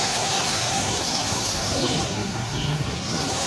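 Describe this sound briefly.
Pressure-washer foam cannon spraying snow foam onto a car: a steady hiss of spray.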